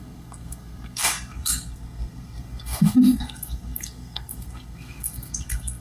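Wet mouth sounds of eating braised oxtail by hand: lip smacks, sucking and chewing at the meat on the bone, in short scattered clicks. There are two louder sucks or slurps about a second in and a short voiced sound about three seconds in.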